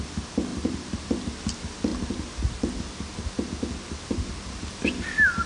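A person whistling a short wavering tune that begins about five seconds in, starting a little higher, dipping, then holding steady. Beneath it, a steady series of soft ticks at about four a second.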